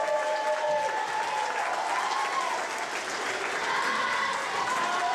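Audience applauding steadily, with voices calling out and cheering over the clapping.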